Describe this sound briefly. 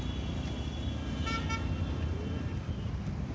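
Vehicle horns tooting in traffic over the steady road noise of a moving two-wheeler.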